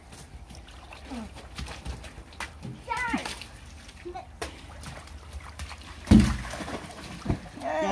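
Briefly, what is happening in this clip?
Water balloons bursting and splashing on a wet slip and slide: a scatter of sharp wet slaps.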